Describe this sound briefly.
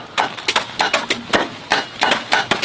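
Rapid, uneven chopping.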